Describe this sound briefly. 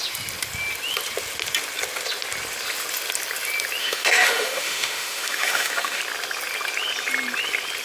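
Hot oil sizzling steadily as scorpions deep-fry.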